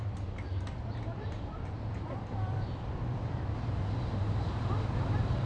berlin: friedelstraße - the city, the country & me: street ambience
street ambience, late afternoon
the city, the country & me: june 3, 2010